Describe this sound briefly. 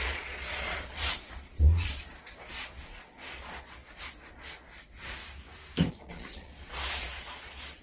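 A hand brush sweeping clipped dog hair off a grooming table.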